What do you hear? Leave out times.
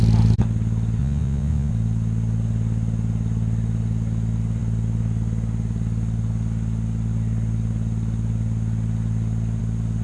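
A narrowboat's engine running steadily, a constant low hum.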